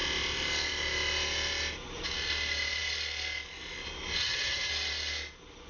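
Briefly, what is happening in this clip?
Wood lathe spinning a maple burl box blank while a hand-held turning tool cuts into it, a steady scraping cut that breaks off for short moments several times as the tool is eased off the wood.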